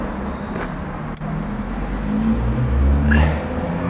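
Road traffic: a motor vehicle's engine rumble swells as it passes about two and a half seconds in, with a short hiss just after.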